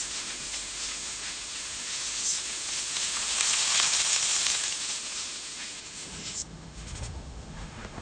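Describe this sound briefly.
A frying pan of fried breakfast (eggs, bacon, mushrooms and cherry tomatoes) sizzling in hot fat, with scattered crackles and pops.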